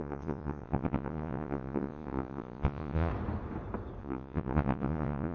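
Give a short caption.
Fireworks display: aerial shells bursting in a continuous barrage, with many sharp bangs over a steady low rumble.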